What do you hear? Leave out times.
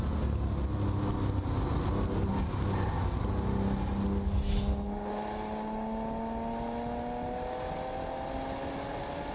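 Porsche 911 Turbo with a GT2 RS kit and Supersprint exhaust, its twin-turbo flat-six pulling hard on track.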